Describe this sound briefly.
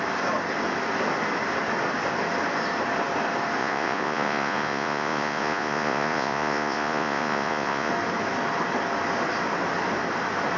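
Nishitetsu electric train running steadily at speed, heard from inside the passenger car: even rolling and running noise with a faint motor whine that drifts slowly in pitch.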